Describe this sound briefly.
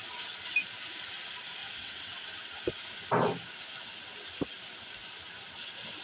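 Chicken pieces cooking in a pot of just-added stock, giving a steady hiss of hot liquid.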